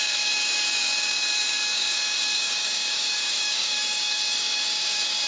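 Electric drill set to hammer drilling, running steadily as a 10 mm carbide-tipped masonry bit bores into an aerated concrete block: a loud, even drilling noise with a steady high motor whine.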